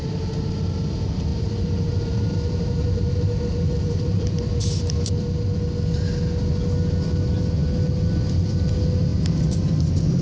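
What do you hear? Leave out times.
Airbus A321-200 cabin noise while taxiing: a steady low rumble of the jet engines and airframe.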